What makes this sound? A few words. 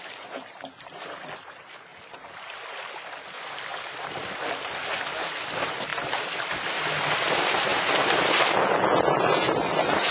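wind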